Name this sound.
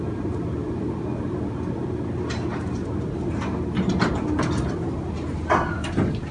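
elevator door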